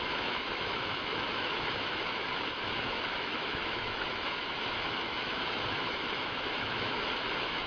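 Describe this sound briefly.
Fast-flowing creek rushing over rocks: a steady, loud wash of white water.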